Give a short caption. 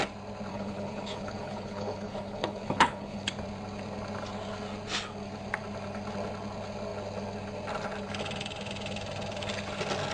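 Drill press running with a steady hum as its bit bores holes into pine pieces held in a jig, with a few short sharp knocks along the way.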